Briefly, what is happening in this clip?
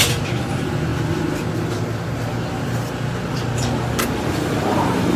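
Steady low background rumble.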